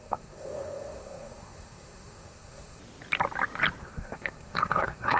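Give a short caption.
Water splashing and gurgling around a waterproof camera moved at and just under the sea surface by a swimming snorkeler.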